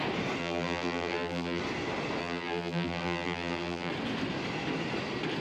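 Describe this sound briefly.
Automatic corrugated carton box stitching machine running, a steady mechanical clatter from its feed rollers, conveyor and stitching head.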